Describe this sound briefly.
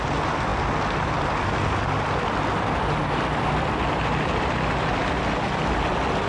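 Fountain jets splashing into a stone basin, a steady rushing spatter of water, over a low rumble of city traffic.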